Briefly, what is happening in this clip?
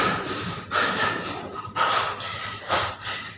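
A man panting hard while he catches his breath between sets of push-ups.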